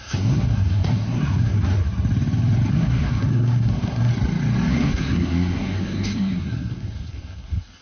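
Motorcycle engine running and revving, its pitch rising and falling, then fading away near the end as the bike rides off.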